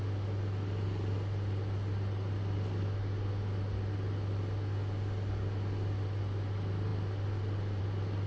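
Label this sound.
hum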